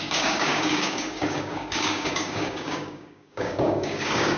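Cardboard box and plastic packaging rustling as a hand sprayer with its coiled hose is unpacked, in two stretches with a short break about three and a half seconds in.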